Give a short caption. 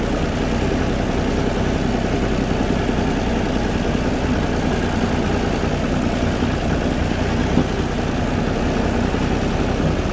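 UTB 445 tractor's diesel engine running steadily.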